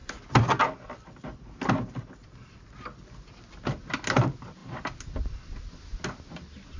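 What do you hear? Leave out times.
Plastic trim on the inside of a car tailgate being pried at with a trim removal tool: several sharp plastic clicks and knocks in clusters.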